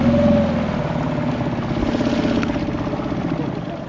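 Small outboard motor running, driving an inflatable boat across the water. Its drone pulses fast and evenly, and it fades near the end as the boat slows.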